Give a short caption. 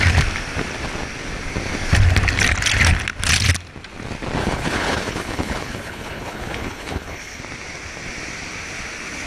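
Whitewater rapids rushing around a kayak.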